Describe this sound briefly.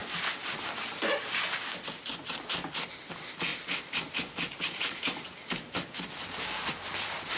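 A 0000 steel wool pad rubbing paste wax into the finish of a carved wooden chair frame.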